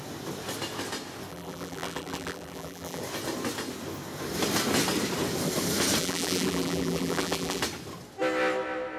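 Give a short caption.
A train passing close by.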